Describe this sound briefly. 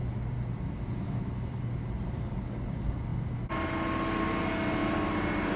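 Crane truck's engine running steadily.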